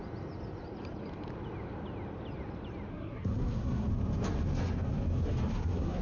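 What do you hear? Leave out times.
Outdoor ambience, a steady low rumble with a bird giving a quick series of short falling chirps.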